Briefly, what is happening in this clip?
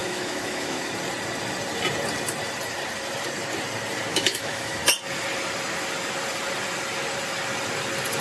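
A workshop machine running steadily with a constant whine.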